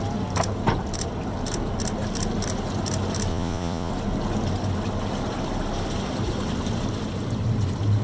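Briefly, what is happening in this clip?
Steady low rumble of a boat's engine running on calm water.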